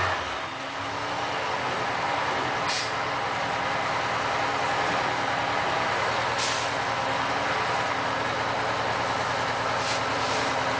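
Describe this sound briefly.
Diesel engine of an M977 HEMTT 8x8 truck running as the truck manoeuvres.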